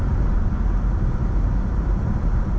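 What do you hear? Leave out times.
Steady low road noise of a car being driven: engine and tyres on the road.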